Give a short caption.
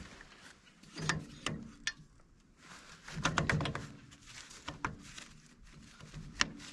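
Scattered metal clicks and clunks as the John Deere 220R loader's hydraulic quick-disconnect coupler block is handled, seated back onto its mounting plate and latched with its lever.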